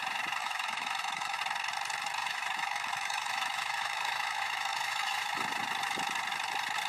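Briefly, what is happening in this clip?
Ford 6610 tractor's four-cylinder diesel engine running steadily.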